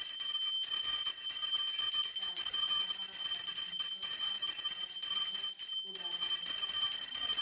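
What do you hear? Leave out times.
Puja hand bell rung without pause during the worship, a loud steady high ringing, with faint chanting beneath it.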